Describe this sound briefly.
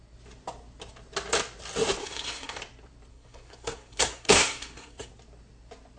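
Plastic push-down vegetable chopper pressed shut on onion pieces again and again, forcing them through its grid blade: a handful of sharp clacks and crunches at uneven intervals.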